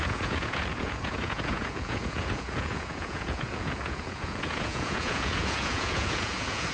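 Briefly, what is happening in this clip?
Cabin sound of an Alstom NS-16 rubber-tyred metro train in motion: a steady rumble of running gear and tyres.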